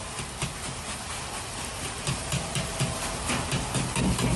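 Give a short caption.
Egg fried rice sizzling with a steady hiss in a carbon-steel wok.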